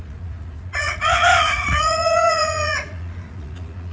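Rooster crowing once, a single cock-a-doodle-doo of about two seconds starting about a second in, its last note held and then dropping away.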